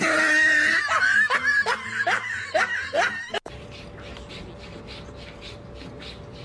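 A person laughing in a quick ha-ha-ha run that cuts off suddenly about three and a half seconds in. Then a cat lapping water from a drinking glass: soft, even laps about three a second over a faint steady hum.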